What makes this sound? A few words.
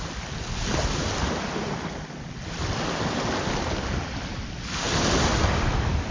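waves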